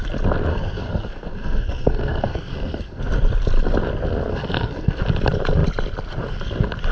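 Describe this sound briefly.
Stand-up paddleboard paddle strokes through calm sea water.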